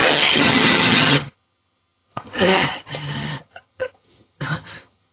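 A loud rushing noise with a held tone that cuts off suddenly about a second in, then a few short gasps and groans from a person.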